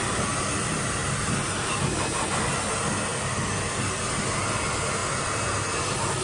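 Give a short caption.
Hand-held Wahl pet blow dryer running on a wet dog's coat: a loud, steady rushing hiss of blown air.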